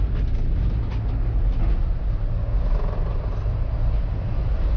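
Steady low rumble of a vehicle.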